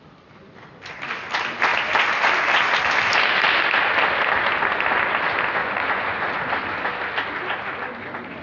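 Audience applauding: the clapping starts about half a second in, swells quickly and then slowly fades.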